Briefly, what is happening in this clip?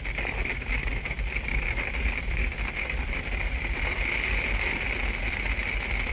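Rain pattering steadily on a small bicycle camper: a soft even hiss with fine ticks of drops striking.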